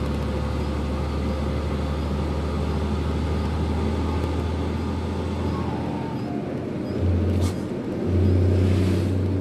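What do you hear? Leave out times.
Twin-turbo diesel truck engine running under way, heard from inside the cab.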